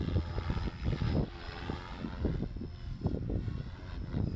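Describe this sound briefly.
Electric RC helicopter in flight, a Gaui X5 stretch with 550 mm main blades and a Scorpion HKIII-4035 500kv motor on 12S: rotor blade whoosh and motor whine that rise and fall in pitch as it swings back and forth overhead. A gusting low rumble runs underneath.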